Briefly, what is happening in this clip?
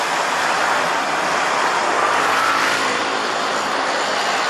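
De Havilland Canada DHC-6 Twin Otter turboprops passing low on approach and landing, their propellers and engines swelling and fading with each pass, over road traffic noise.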